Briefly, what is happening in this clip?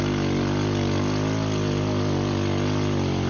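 Small motorbike engine heard from on the bike as it climbs a steep, rough track, its pitch rising and falling with the throttle.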